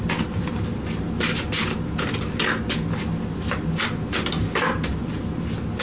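A tarot deck shuffled by hand, packets of cards dropped from one hand onto the other: a string of short, irregular card slaps and flutters, about two a second.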